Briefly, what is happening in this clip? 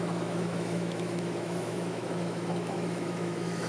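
Toronto Rocket subway train running along open track, heard from inside the car: a steady rumble of wheels and running gear under a constant low hum.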